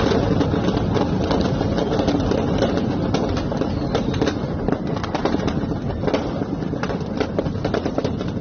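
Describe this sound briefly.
Stock of firecrackers burning in a shop fire and going off together: a continuous, dense crackle of rapid small bangs over the noise of the blaze.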